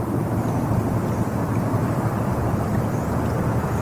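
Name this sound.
ambient noise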